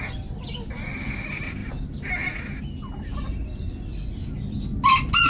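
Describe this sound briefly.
Ayam Cemani rooster crowing.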